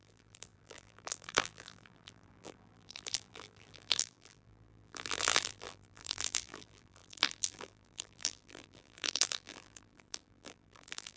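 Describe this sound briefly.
Thick, glossy white slime being stretched, folded and squeezed by hand, giving irregular popping and crackling clicks, some bunched in quick runs with short lulls between.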